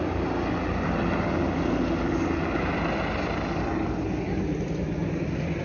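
Steady mechanical drone like a running engine, an even rushing noise with a low hum under it, cutting off suddenly at the end.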